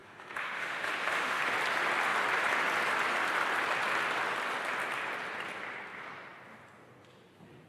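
Audience applauding. The clapping starts suddenly about half a second in, holds steady and then fades away over the last few seconds.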